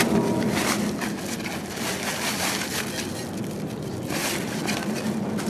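Gritty sand-and-aggregate mix sliding and pouring off an aluminium sandbag-filling shovel into a woven plastic sandbag, with the bag rustling and crinkling as it is lifted and set down. The sound comes in uneven gritty bursts.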